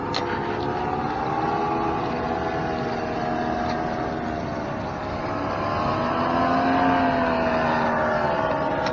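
Paramotor engine and propeller droning overhead: a steady hum whose pitch slowly wavers up and down, growing a little louder about six seconds in.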